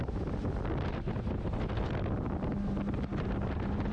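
Wind buffeting the microphone aboard a rigid inflatable motorboat running fast over open water, with the rush of its wake and spray. A steady low hum comes in about three seconds in.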